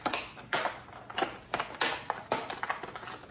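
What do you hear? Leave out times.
Clear plastic gift bag crinkling and crackling as a gloved hand opens it and pulls out the items, a quick irregular run of snaps and rustles.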